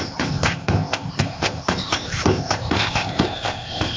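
A football being juggled on the feet: quick, fairly even thuds of the ball off the boot, about three to four touches a second.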